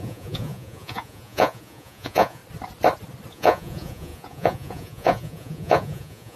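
Close-miked eating sounds: chewing with a regular series of sharp, wet mouth clicks, about one every two-thirds of a second, and a short breathy rustle near the end.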